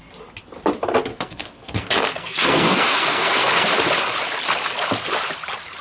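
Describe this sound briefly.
A dog diving and splashing in a small plastic stock-tank pool, ducking under for a sunken Kong toy.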